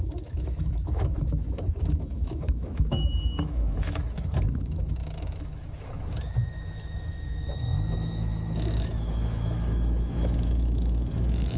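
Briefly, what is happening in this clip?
Outboard motor of a small center-console boat running.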